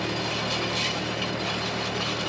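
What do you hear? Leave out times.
Tractor engine running steadily while pulling a toolbar of John Deere 71 planter units through dry clay soil.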